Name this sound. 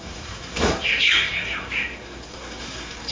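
budgie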